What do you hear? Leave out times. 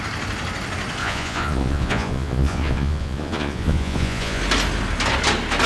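Road traffic passing close by on a wet street.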